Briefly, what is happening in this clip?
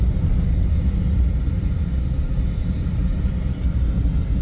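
Loud, steady low rumble of a moving car, with road and wind noise.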